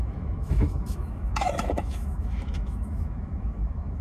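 Low steady hum inside a car cabin, with a faint knock about a second in and a short, falling, voice-like murmur just before two seconds in.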